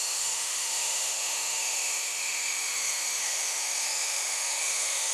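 Homemade mini electric grinder, a small laser-disc-player motor spinning a thin homemade cutting disc, cutting into a steel concrete nail. A steady, high-pitched grinding hiss rides over the motor's whine, then stops abruptly at the end as the nail is cut through.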